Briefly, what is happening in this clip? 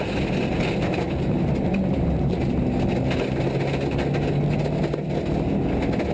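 A car engine heard from inside the cabin, driven hard on a gravel road. Its note climbs and drops back several times as it runs up through the gears, over a steady rumble of tyre and road noise.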